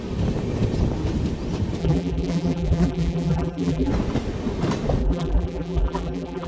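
Jan Shatabdi Express passenger train running, heard from inside a coach: a steady low rumble of the wheels on the rails, with scattered uneven clacks over the track.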